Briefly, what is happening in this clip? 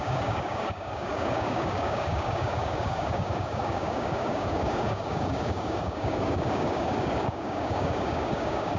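Steady rushing roar of surf breaking on a sandy beach, with wind buffeting the microphone.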